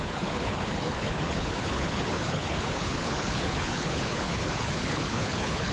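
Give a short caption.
Loud, steady rush of falling water from a waterfall.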